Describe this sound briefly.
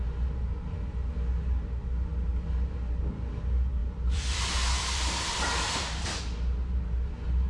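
STOTEK electric pre-heater furnace running with a steady low hum.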